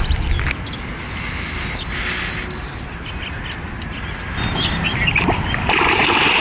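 A hooked fish thrashing at the water's surface close to the bank, with loud splashing that starts suddenly about five and a half seconds in after a quiet stretch.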